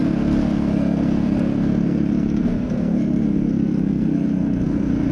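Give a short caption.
Briggs & Stratton LO206 single-cylinder four-stroke kart engine heard close up at racing speed.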